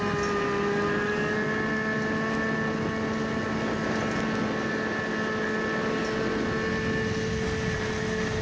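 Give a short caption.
Old Yamaha Phazer snowmobile's two-stroke engine running under way at a steady pitch.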